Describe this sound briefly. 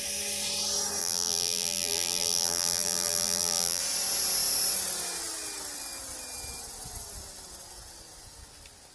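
Electric Blade 450 3D RC helicopter's brushless motor and rotors whining steadily at flying head speed.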